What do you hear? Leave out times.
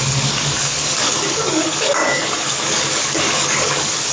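A spatula knocking and scraping against a kadhai of chicken curry while the masala sizzles steadily underneath. There are a few sharp clinks.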